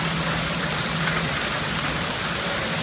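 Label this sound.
rain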